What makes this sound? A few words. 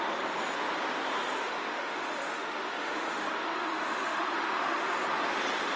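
electric train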